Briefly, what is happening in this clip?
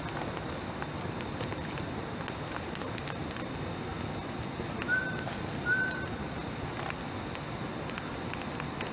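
Longan-wood fire burning in a Snow Peak fire pit, with a steady hiss and scattered crackles and sharp pops.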